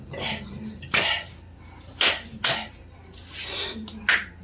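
Hands slapping and clapping in a handshake routine: four sharp slaps, two of them in quick succession about halfway through and the last near the end.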